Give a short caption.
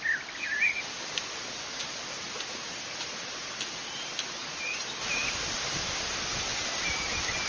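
Small birds chirping in quick bursts over a steady rush of flowing water.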